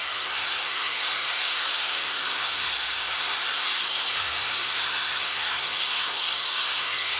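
Power drill used as a lathe, running at speed and spinning a PVC pipe while locking pliers clamped on the pipe shave it down: a loud steady whine with scraping noise. Near the end the drill winds down with a falling pitch and stops.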